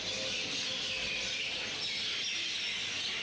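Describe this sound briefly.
Myna birds chattering: a dense, continuous twittering of short calls that keeps going without a break.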